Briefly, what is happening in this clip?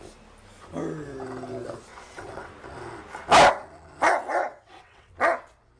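A Rottweiler growling.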